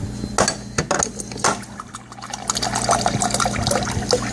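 Water from a Frigidaire refrigerator's door dispenser running into a glass tumbler, with a few sharp clicks in the first two seconds, then a steadier stream filling the glass over a low steady hum. The water line is being flushed to purge the air from it.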